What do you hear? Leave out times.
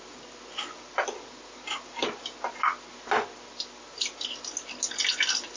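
Small splashes, drips and knocks at a pot of soup: liquid poured into the broth, canned clams and their juice spooned in, and a plastic spatula tapping the pot.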